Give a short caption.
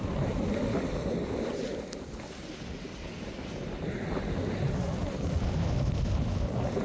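Wind rushing over a phone's microphone while moving downhill, mixed with the scraping hiss of sliding on packed snow.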